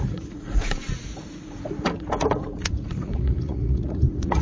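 Scattered light clicks and knocks from fishing tackle being handled aboard a plastic kayak, over a low rumble.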